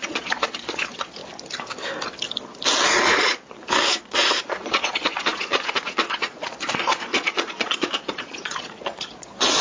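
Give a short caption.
Close-up mouth sounds of instant ramen noodles being eaten.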